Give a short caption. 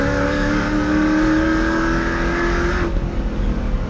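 Race car engine heard from inside its stripped cockpit, pulling hard around the track. Its pitch climbs steadily.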